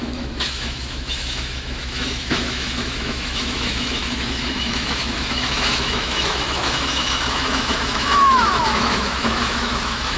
cologne, soundmap, stadtgarten, kühlwagen - cologne, soundmap, stadtgarten, kühlwagen
soundmap: köln/ nrw
kuehlwagen für getränke beim ausladen, brummen des generators, rollen, scheppern der kästen, passanten, morgens
project: social ambiences/ listen to the people - in & outdoor nearfield recordings
projekt klang raum garten
venloerstr, stadtgarten, einfahrt, 9 June 2008, ~17:00